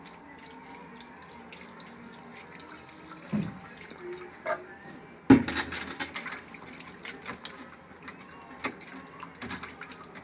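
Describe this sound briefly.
Raw beef chunks being washed by hand in a steel dish at a kitchen sink: water splashing and sloshing, with sharp clanks of the metal dish now and then.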